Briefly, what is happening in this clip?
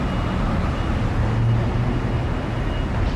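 Steady city street traffic noise.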